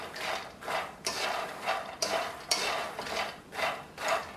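Wooden spatula stirring puffed makhana (fox nuts) around a pan as they roast in a little ghee on a low flame, a rustling scrape about twice a second.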